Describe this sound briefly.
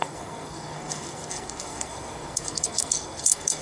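Light, sharp clicks and clinks of cooking gear being handled.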